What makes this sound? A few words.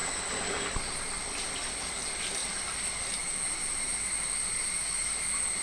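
simmering pot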